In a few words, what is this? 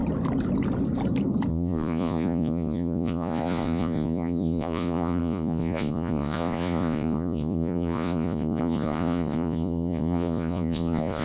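kayak paddle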